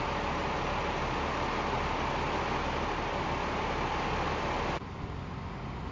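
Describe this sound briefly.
Diesel railcar engines idling close by, a loud steady hum with a constant tone.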